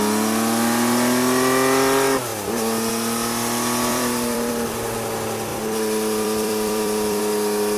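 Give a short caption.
Honda CBX1000's air-cooled inline-six engine through a loud aftermarket Marving exhaust, accelerating hard: the pitch climbs.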